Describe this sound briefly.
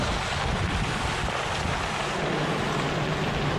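Gravel bikes passing one after another close by, their tyres crunching and crackling on loose gravel as a steady noise.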